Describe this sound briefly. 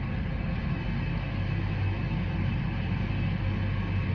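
Loud, sustained drone of distorted electric guitar played through stacked amplifiers.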